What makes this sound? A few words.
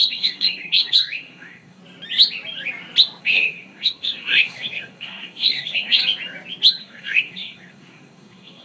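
bulbul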